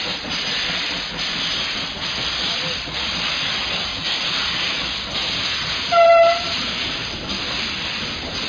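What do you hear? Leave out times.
Departing steam locomotive hissing steadily as steam vents from its open cylinder drain cocks, with a low rumble of the moving train.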